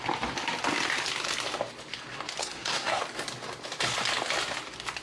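Fresh banana and ti leaves rustling and crinkling as hands fold and press them tightly into a bundle: a dense run of small crackles that dies down near the end.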